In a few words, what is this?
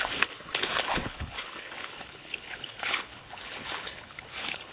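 footsteps in water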